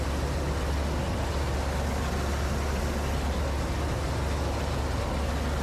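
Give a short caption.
Massey Ferguson 86 combine harvester running steadily under load while harvesting wheat, heard from the driver's seat in its cab: a loud, unbroken low engine drone with a dense rush of machinery noise above it.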